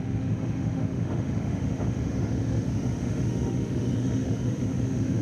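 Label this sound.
diesel locomotive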